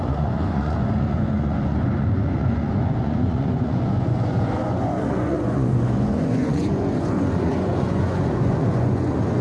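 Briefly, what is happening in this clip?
A pack of Street Stock dirt-track race cars running hard around the oval, many engines overlapping loudly. The engine notes rise and fall as cars come off the turns and pass.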